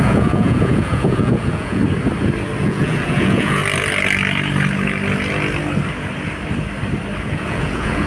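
Engine and road noise of a moving vehicle heard from inside it at an open window: a steady low rumble with a held engine tone through the middle, and a brief higher hiss about three and a half seconds in.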